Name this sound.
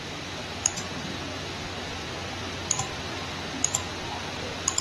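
computer mouse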